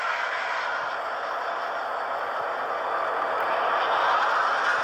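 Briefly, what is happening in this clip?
Simulated diesel locomotive engine start-up and running sound from the Bachmann EZ App, played through an iPod touch's small speaker, so it is thin with no bass.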